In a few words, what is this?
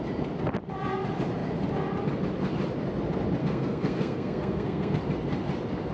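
subway train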